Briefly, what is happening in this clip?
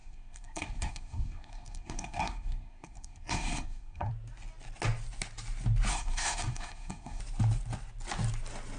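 A taped cardboard case being slit open with a blade and the cardboard torn and handled, making irregular sharp clicks and short scraping, tearing noises.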